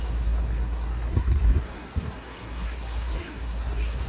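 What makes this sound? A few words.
insects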